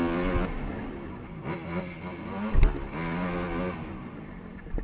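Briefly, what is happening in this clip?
Honda CRF250R's four-stroke single-cylinder motocross engine, ridden hard: it revs up and backs off several times, its pitch rising and falling with each throttle cycle.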